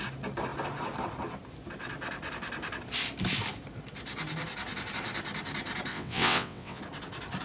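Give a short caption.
Felt-tip marker coloring on paper in quick back-and-forth strokes, a soft, rapid, scratchy rhythm. A few louder scuffs break in as the paper is shifted on the desk.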